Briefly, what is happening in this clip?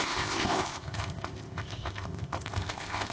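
Plastic packaging being handled: a clear plastic sheet crinkling while a corrugated plastic cover is pried open at its taped edge, with a few sharp clicks and taps scattered through.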